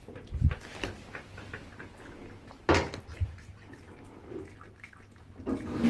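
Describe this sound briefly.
Red fox's claws and muzzle clicking and tapping on a bathtub floor as it moves about and noses at the tub.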